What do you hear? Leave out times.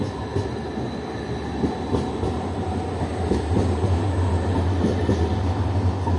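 An Edinburgh Trams CAF Urbos 3 tram passing close by on street track.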